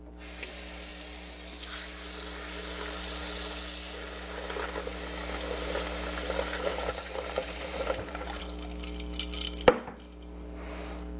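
Kitchen faucet running cold water into a glass ice bucket of ice: a steady rush of water for about seven and a half seconds that cuts off suddenly when the tap is shut. A few light clicks follow, then one sharp knock near the end.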